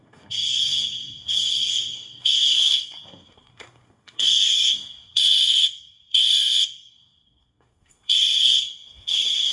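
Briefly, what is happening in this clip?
System Sensor SpectrAlert Advance fire alarm horns sounding in the temporal-three evacuation pattern, driven by a Notifier NFS-320 panel during a system test.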